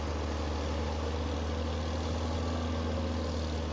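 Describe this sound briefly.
Heavy engine of track-repair machinery running with a steady, rippling drone, heard in sections that switch abruptly between edits.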